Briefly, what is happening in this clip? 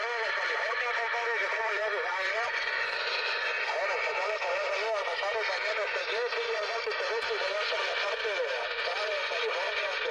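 Voices coming through a DX 33HML mobile radio's speaker, thin and tinny with no bass and a constant hiss of static. They are not intelligible.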